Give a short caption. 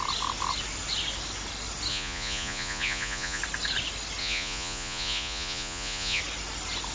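Nature ambience of frogs calling.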